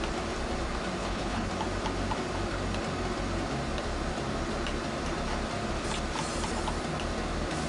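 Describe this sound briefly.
A disposable plastic butter knife stirring two-part casting resin in a plastic cup. The knife gives light, scattered ticks against the cup.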